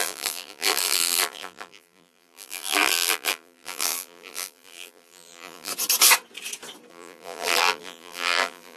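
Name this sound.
cordless drill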